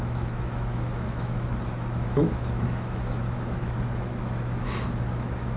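A few faint computer mouse clicks over a steady low electrical hum, with a brief hiss about four and a half seconds in.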